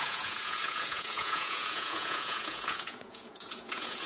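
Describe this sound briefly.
Metal cutlery and wire dishwasher racks clattering and clinking as dishes are handled inside an open dishwasher.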